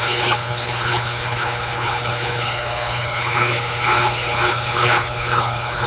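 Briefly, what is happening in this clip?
Wahl electric shaver buzzing steadily as it shaves a man's head bald, with an irregular rasping over the hum as the blades pass through the hair.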